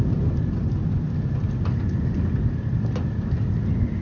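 Steady rain in a thunderstorm, a constant low-heavy wash with scattered drops ticking close by; two sharper drips land about two and three seconds in.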